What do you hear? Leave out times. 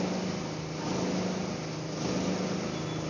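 Plastic crusher (granulator) driven by a 37 kW electric motor, running.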